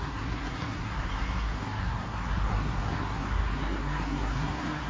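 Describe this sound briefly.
Steady low rumble with a hiss over it, and a few faint clicks.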